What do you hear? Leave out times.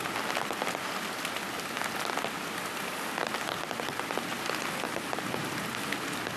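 Steady rain, with many individual drops landing in a dense run of sharp ticks.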